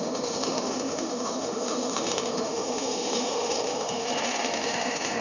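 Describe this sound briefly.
Handheld butane blowtorch hissing as it sears a scored raw fish loin, with the fat sizzling and popping under the flame.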